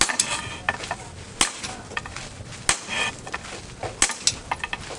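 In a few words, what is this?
hammer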